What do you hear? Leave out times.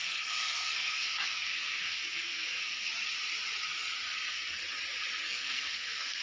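Chicken and vegetables frying in a kadhai over a gas flame: a steady sizzle.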